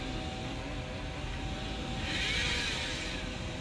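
A group of motorcycle engines idling at a stop, a steady running hum. A little over two seconds in, a brief higher-pitched wavering sound lasts about a second.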